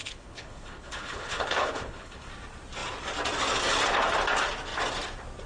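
Aluminium stepladder being lifted and repositioned, its metal frame rattling and scraping in two bouts: a short one about a second in, and a longer, louder one from about three to five seconds.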